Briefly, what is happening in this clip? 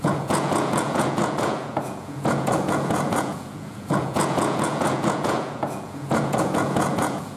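Kitchen knife rapidly chopping and mincing sea-snake meat with herbs on a wooden cutting board.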